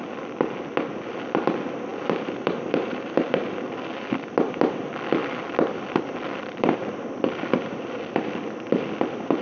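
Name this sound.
fireworks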